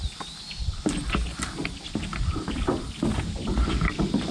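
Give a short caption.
Footsteps on a wooden boat dock.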